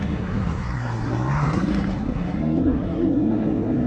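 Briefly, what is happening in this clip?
Motocross bike engine being ridden hard.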